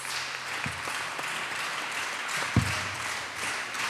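Audience applauding. A single dull thump comes about two-thirds of the way through.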